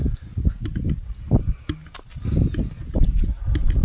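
Strong wind buffeting the microphone: irregular low rumbling gusts that swell and drop, with a few faint clicks among them.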